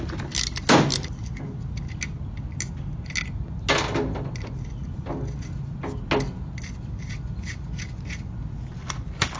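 Clinks and knocks of a metal alternator being handled and set down on a metal mesh table, with the loudest knock about a second in. A few quick clicks near the end as scissors cut a zip tie.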